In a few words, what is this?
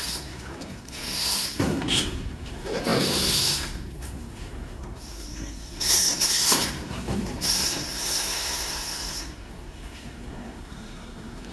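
mouse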